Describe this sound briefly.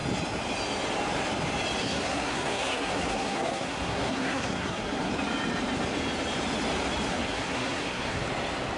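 Freight train of auto-rack cars rolling past at speed: a steady loud rush of steel wheels on rail.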